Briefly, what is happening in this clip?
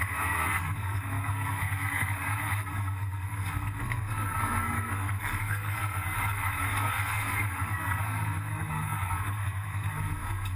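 Abarth 500 Assetto Corse race car's turbocharged 1.4-litre four-cylinder engine running hard at racing speed, heard loud and steady from inside the stripped cabin, with a few brief dips in level.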